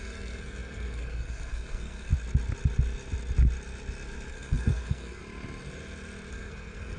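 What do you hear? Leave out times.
Go-kart engine heard from on board, its pitch slowly rising and falling as the kart speeds up and slows through the corners, over a steady low rumble.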